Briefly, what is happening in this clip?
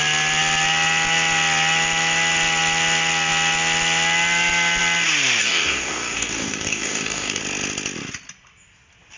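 Maruyama BIG M 23cc two-stroke brush cutter engine running. It is blipped up and down a few times, settles lower.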